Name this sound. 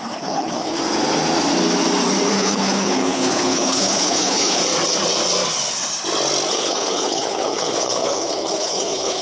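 truck engine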